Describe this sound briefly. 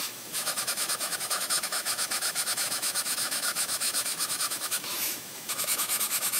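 Felt-tip marker scratching back and forth on notebook paper in rapid strokes, coloring in a filled area. Faint, with a couple of brief pauses in the strokes.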